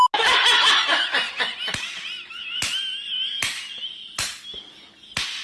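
A steady test-card beep tone for about half a second, then a woman's high-pitched laughing and squealing, punctuated by five sharp slaps spaced a little under a second apart.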